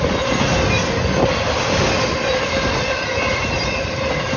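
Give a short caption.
Norfolk Southern double-stack intermodal freight cars rolling past at speed: a steady rumble of steel wheels on rail, with a continuous metallic whine over it.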